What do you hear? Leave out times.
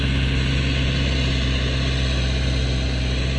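Tractor diesel engine running steadily at working speed, as when pulling a cultivator.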